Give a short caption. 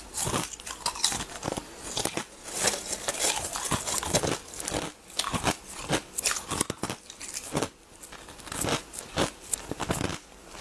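A person biting and chewing mouthfuls of crushed ice.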